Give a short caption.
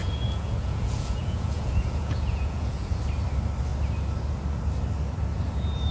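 Steady low outdoor rumble, with birds chirping a few short high notes.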